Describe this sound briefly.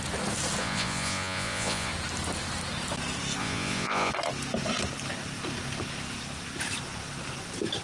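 Small potatoes frying in a clay pot, stirred with a spoon.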